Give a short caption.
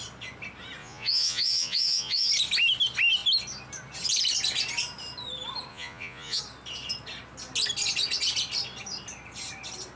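Oriental magpie-robin (kacer) singing: quick runs of falling whistled notes mixed with scratchy, chattering bursts. It is a bird still learning to sing in full.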